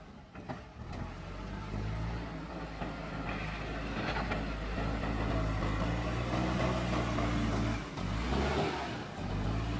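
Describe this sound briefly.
JCB backhoe loader's diesel engine working under load, its pitch rising and falling as the front loader bucket pushes soil.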